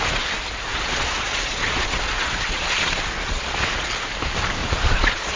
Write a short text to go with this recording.
A slow walk through a sweet corn field. The sound of the leaves passing by. Alscheid, Maisfeld, Ein langsamer Gang durch ein Maisfeld. Das Geräusch der Blätter. Alscheid, champ de maïs, Une lente promenade à travers un champ de maïs. Le son des feuilles quand on passe. Project - Klangraum Our - topographic field recordings, sound objects and social ambiences